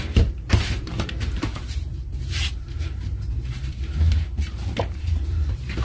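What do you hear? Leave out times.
Hands kneading, pressing and pulling a ball of bread dough on a floured plastic cutting board: soft, irregular taps and knocks, over a low steady hum.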